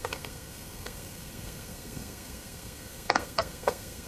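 Light clicks and taps of multimeter test leads and clips being handled at a motorcycle battery, with three sharper clicks about three seconds in.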